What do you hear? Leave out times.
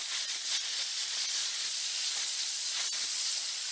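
Air plasma cutter cutting, a loud steady hiss of air and arc.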